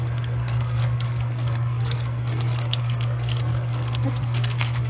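Clear plastic packaging crinkling and rustling as it is handled, in dense irregular crackles, over a steady low hum.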